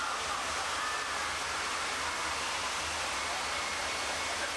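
Special-effects flood water rushing into a mock subway station, a loud, steady roar over a deep, continuous rumble from the ride's earthquake effect.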